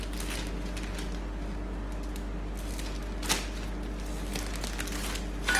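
Plastic parts bag crinkling and rustling as a clutch part is bagged, with a sharp click about three and a half seconds in and a brief squeak near the end, over a steady low hum.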